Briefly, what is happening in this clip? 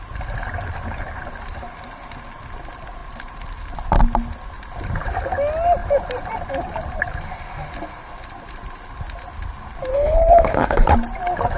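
Scuba diver's breathing through a regulator underwater.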